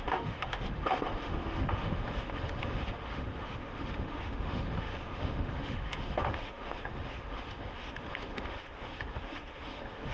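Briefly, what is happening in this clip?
Mountain bike riding down a dirt singletrack: a steady rumble of tyres on dirt and wind on the microphone.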